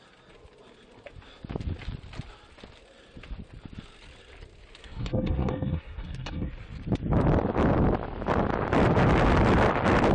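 Santa Cruz Bronson mountain bike rolling slowly over rock, with scattered knocks and rattles of the frame and chain. From about halfway through, wind buffeting on the camera microphone and tyre rumble build as the bike speeds up, loud and continuous over the last few seconds.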